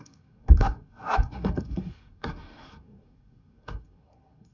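Handling noises: a thump about a second in, then rubbing and scraping, then two sharp clicks, one near the middle and one near the end.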